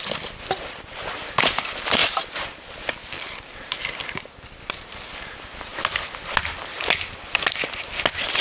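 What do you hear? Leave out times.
Large Busse fixed-blade knife chopping and splitting small sticks of firewood: dozens of sharp blade-into-wood strikes in uneven bursts, with short pauses between runs of quick blows.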